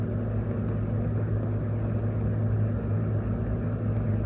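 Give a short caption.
Steady low mechanical hum with a faint scatter of light ticks.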